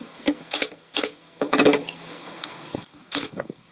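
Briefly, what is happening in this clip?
Pneumatic brad nailer firing, about six sharp shots at irregular intervals, driving brads into pine slats.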